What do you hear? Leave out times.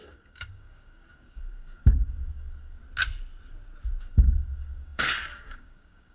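Rifle shots echoing in an indoor shooting range: about six sharp reports, irregularly spaced, a faint steady high tone underneath.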